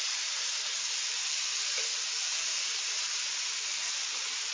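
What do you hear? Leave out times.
Cubed pork neck sizzling in a cast-iron kazan over a gas burner at full flame: a steady, dense hiss as the meat sears and browns while it is stirred with a wooden spatula.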